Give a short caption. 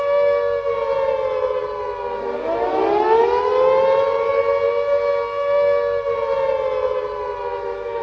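Air-raid siren wailing in two long cycles.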